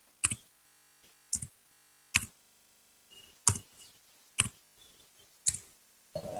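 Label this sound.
clicks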